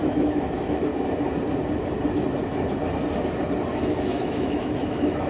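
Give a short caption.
Passenger train rolling along the track, heard from the rear of the train: a steady rumble of wheels on rail.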